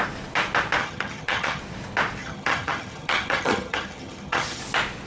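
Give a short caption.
Chalk tapping and scratching on a chalkboard as a line of words is written.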